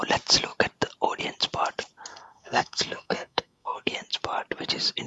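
A person whispering steadily in short phrases, the words not made out.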